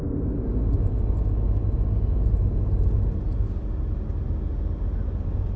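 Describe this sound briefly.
Toyota car on the move, heard from inside the cabin.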